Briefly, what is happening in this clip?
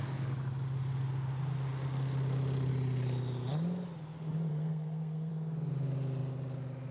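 Koenigsegg Agera RS's twin-turbocharged V8 with titanium exhaust, running at low revs as it drives off: a steady deep engine drone that changes pitch several times.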